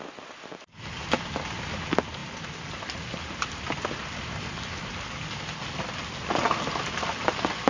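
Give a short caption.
Heavy rain pouring down steadily.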